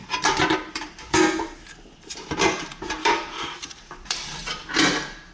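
Metal clinks and knocks from a steel quarter-window motor and regulator assembly being handled and lifted on a workbench: about five separate sharp knocks, the loudest about one and a half seconds in.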